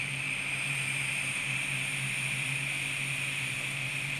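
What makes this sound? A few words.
gas can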